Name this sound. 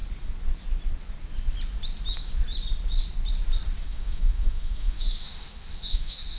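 bird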